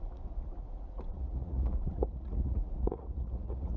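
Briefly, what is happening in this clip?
Steady wind buffeting the microphone on open water, a dense low rumble, with a few faint light clicks and knocks from handling the fishing rig and bait.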